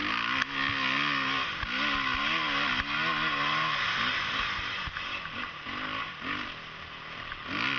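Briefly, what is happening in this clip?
Dirt bike engine revving up and falling back over and over as the rider opens and closes the throttle around the track, heard close up from a camera mounted on the bike.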